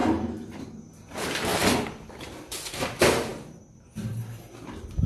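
Water thrown by the bowlful over a boat's engine and wooden engine bay, landing in several sharp splashes about a second apart to soak off oil and grime.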